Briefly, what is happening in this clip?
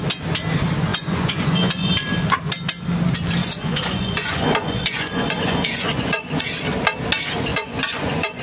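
Metal spatula clanking and scraping on a large flat iron griddle as a heap of egg fried rice is chopped and tossed.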